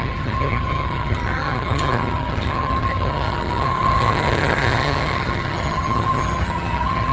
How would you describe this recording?
Ambulance voice, Various sounds on the street, Traffic Sound, Bicycle brake sound, Trumpet, Brakes sound, Footsteps, Bicycle Sound, Motor vehicle sound, Binaural recording, Zoom H6+ Soundman OKM II